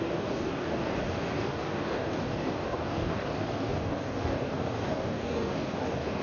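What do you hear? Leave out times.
Autorack freight cars rolling past: a steady, loud rumble of steel wheels on rail.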